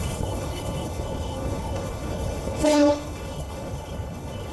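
A train horn gives one short, loud toot about two and a half seconds in. Behind it a faint high beep repeats about twice a second, like a reversing alarm.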